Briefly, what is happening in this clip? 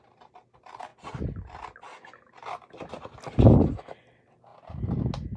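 Small scissors snipping through cardstock, making short scratchy clicks, while the stiff sheet is handled and rustles.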